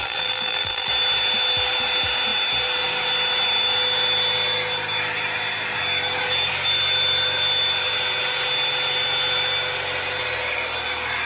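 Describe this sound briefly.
Hot Tools One Step Blowout Volumizer hot-air brush running on its low setting: a steady rush of blown air with a constant high motor whine, as the brush is worked through the hair.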